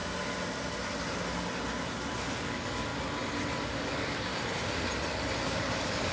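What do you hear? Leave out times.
Loram rail grinder train passing, its diesel engines running under a harsh, hissing grinding noise from the stones working the rail.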